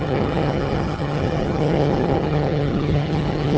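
A steady rush of outdoor noise with a low motor drone that comes in about half a second in and grows louder near the end.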